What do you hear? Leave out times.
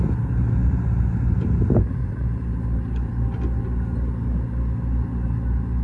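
Tracked excavator's diesel engine running steadily under load as it works its boom and bucket.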